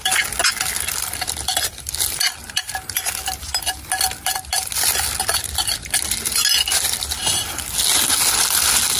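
A metal utensil clinking and scraping against a ceramic bowl and a steel tray as a wet chili-garlic marinade is scooped out onto pork belly, in many quick irregular clicks. From about seven and a half seconds in, a steady rustling hiss of plastic-gloved hands rubbing the marinade into the meat.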